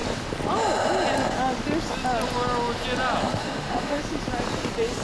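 Footsteps crunching on packed snow, the loudest crunch about a second in and another near the end, with faint voices of people talking between them.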